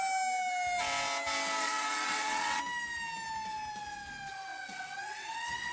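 Fire truck siren wailing: its pitch rises at the start, drifts slowly down, and rises again near the end. The truck's air horn blasts for about two seconds, starting about half a second in.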